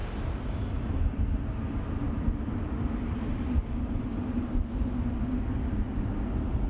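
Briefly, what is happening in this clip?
Jet engines of a Boeing 777-300ER (GE90s) running on the runway: a loud, steady rumble with a low hum that starts and stops abruptly.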